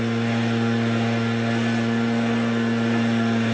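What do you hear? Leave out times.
A backpack leaf blower's small two-stroke engine running at a steady speed, growing gradually louder.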